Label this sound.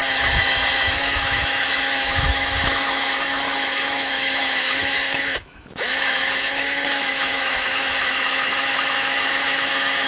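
power drill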